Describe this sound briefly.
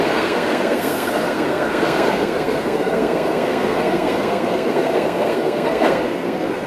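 New York City subway train running through the station: a steady rumble of wheels on rail with a thin wheel squeal.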